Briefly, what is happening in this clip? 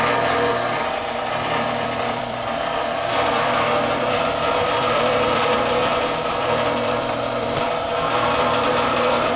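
Automatic band saw blade sharpener and setter running, a steady motor hum under a fast, continuous mechanical clatter as the machine works through a band saw blade.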